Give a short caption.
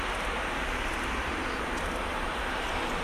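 Boeing 737-800 freighter's CFM56-7B jet engines running at taxi power as it lines up on the runway: a steady rumble and hiss.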